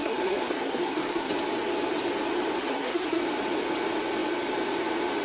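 Steady hiss with a low hum and faint steady tones, unchanging throughout, with no speech: the open audio feed between radio transmissions.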